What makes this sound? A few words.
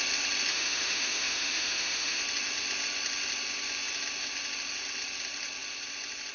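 typewriter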